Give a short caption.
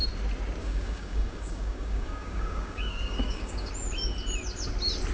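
Small songbirds chirping and calling faintly.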